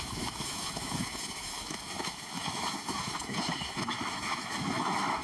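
A group of people's footsteps shuffling and crunching through dry grass, with the grass rustling and uneven thuds throughout.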